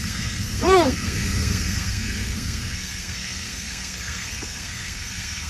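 Steady outdoor background hiss with low noise beneath it. About half a second in, a single short voiced murmur rises and falls in pitch.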